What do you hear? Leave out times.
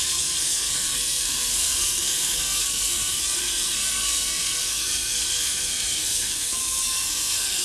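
Spray dryer running with a steady airy hiss over a faint low rumble, while it draws plain water feed from a bowl before the honey goes in.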